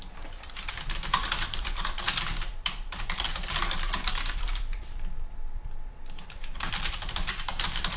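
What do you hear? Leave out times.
Typing on a computer keyboard: quick runs of keystrokes broken by short pauses.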